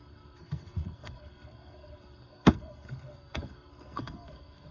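Plastic retaining clips on a Tesla Model 3's frunk air-intake plenum being popped off by hand: several sharp plastic clicks and snaps, the loudest a little past halfway.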